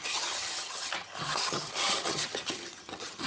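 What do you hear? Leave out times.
Rustling and crinkling of a rolled diamond painting canvas as hands unroll it.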